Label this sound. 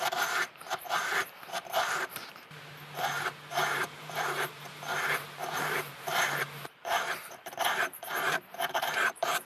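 sharpening stone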